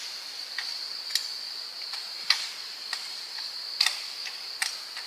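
Dry sticks and brush cracking and snapping in sharp, irregular ticks, about two a second, over a steady high insect drone.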